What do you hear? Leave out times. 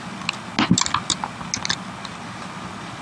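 Computer mouse button clicking.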